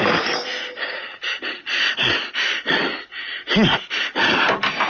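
A man's gruff voice snickering and panting in short breathy bursts, with a brief voiced grunt that falls in pitch about three and a half seconds in.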